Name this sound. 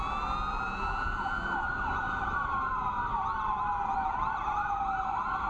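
fire truck siren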